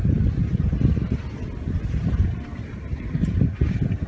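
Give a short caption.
Cabin sound of a Toyota Prado crawling along a rough dirt track in low-range first gear: a steady low rumble of engine and tyres, with scattered clicks and knocks, and a few brief lulls.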